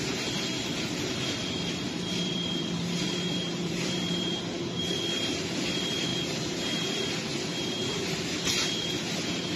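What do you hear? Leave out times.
Steady machinery noise of an automated steel-mesh reinforcement handling line, with overhead gantry grippers moving. A few sharp clanks stand out.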